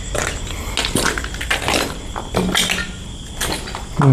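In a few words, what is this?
footsteps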